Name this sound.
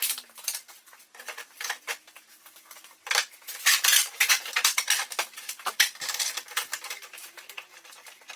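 bar clamps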